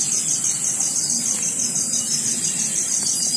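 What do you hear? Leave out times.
Crickets chirping in a steady, high-pitched chorus with an even pulsing rhythm.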